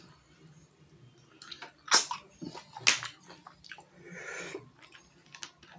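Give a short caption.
Sharp, wet slurps of a person sucking freshwater snails (tutut) in spicy sauce out of their shells, several short sucks.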